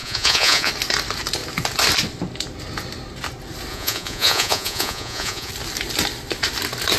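Plastic bubble mailer crinkling and tearing as it is cut open with a pocket knife: scattered crackles, with a sharp click about two seconds in.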